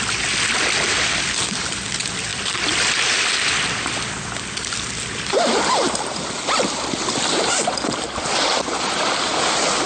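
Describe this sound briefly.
Thick Kuroge Wagyu sirloin steak sizzling on a wire grill over charcoal, a steady hiss that swells and eases, with scattered sharp pops and crackles of fat and embers.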